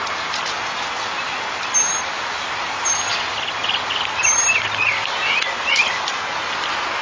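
Steady outdoor background noise with short, wavering high bird chirps and squeaks about four to six seconds in, and a few sharp clicks.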